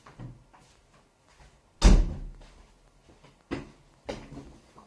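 A wooden door bangs shut with one loud thud about one and a half seconds in, followed by a few lighter knocks and bumps.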